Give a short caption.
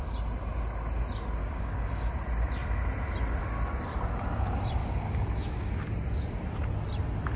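Cicadas in the surrounding pines buzzing in a steady high chorus.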